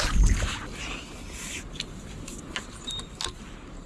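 A small largemouth bass dropped back into the lake with a brief splash, followed by light handling of fishing gear on the boat deck with two sharp clicks near the end.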